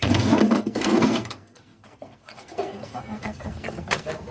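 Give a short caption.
Chickens clucking and other farmyard fowl calling, over scattered footsteps and small knocks.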